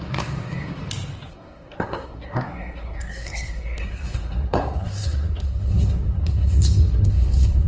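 Steel straight razor drawn across a whetstone in a series of quick scraping strokes, under a low rumble that swells toward the end.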